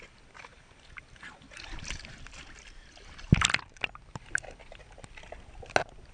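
Water sloshing and splashing at the surface, with scattered small clicks and drips, and one loud splash about three seconds in as the water is churned during a snook release.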